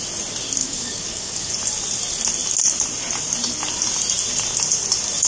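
Breadcrumb-coated stuffed pasta deep-frying in oil in an iron kadai on a low flame: faint, gentle sizzling with scattered small crackles and pops, and one brief louder rush of noise just before the end.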